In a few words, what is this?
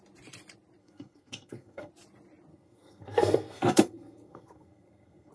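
air fryer drawer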